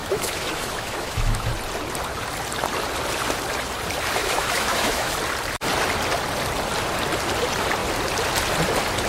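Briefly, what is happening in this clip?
Steady rushing of running water, like a stream or surf, swelling gently now and then.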